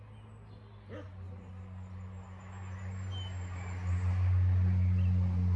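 A steady low hum that grows louder about three and a half seconds in, with birds chirping faintly over it.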